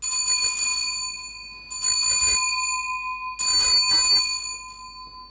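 Altar bell rung three times, about one and a half seconds apart, each ring clear and sustained and fading slowly: the sanctus bell marking the elevation of the chalice at the consecration.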